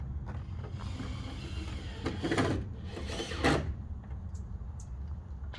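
Footsteps on gravel ground with a steady low rumble, scattered small clicks, and two louder scuffing noises about two and a half and three and a half seconds in.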